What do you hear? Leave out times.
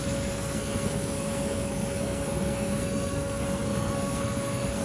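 Truck-mounted street sweeper running, its gutter broom spinning and brushing along the curb over milled asphalt. It makes a steady engine drone with a constant whine above it.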